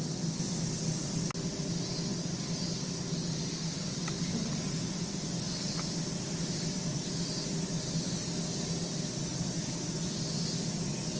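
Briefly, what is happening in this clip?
Steady low hum with an even hiss above it, the background noise of building ventilation machinery.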